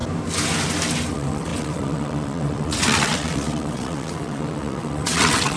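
Three ladlefuls of cloudy liquid poured into a large steaming pot of beef and greens, each pour a short splashing hiss about two and a half seconds apart, over a steady low hum.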